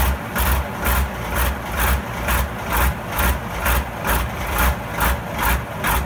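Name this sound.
tractor engine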